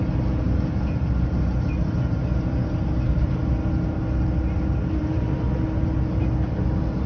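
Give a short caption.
Diesel engine and hydraulics of a John Deere 75 P-Tier mid-size excavator running steadily under load as it digs and dumps soil.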